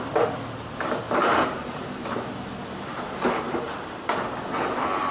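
Canon PIXMA MG2550S inkjet printer starting a copy job: a series of mechanical clicks and clunks, the loudest about one and a half seconds in. Near the end a motor starts a steady whine.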